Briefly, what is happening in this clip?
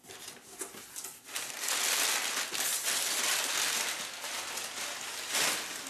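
A cardboard shipping carton being opened: a utility knife cutting through the cardboard, flaps being pulled back and packing paper handled, with scattered knocks and scrapes.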